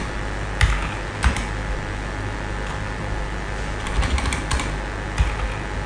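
Typing on a computer keyboard: a few scattered keystrokes near the start, then a quick cluster of key clicks about four and a half seconds in, over a steady low electrical hum.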